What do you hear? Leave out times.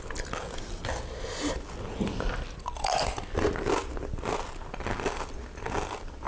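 Crisp fried pani puri shells crackling and crunching as they are cracked open with the fingers.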